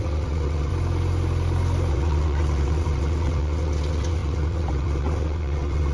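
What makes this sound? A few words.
backhoe loader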